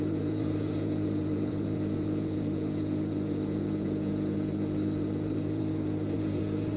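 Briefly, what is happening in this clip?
Industrial sewing machine's motor humming steadily while the needle is still.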